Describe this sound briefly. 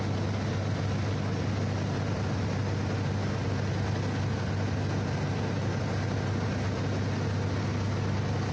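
Passenger speedboat's engine running steadily at speed, with the rush of water churned up in its wake.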